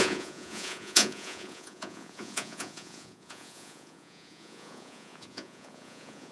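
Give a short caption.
Knocks, clunks and rattles of a gas cooker being handled: the oven door and racks, and the hinged cover over the hob.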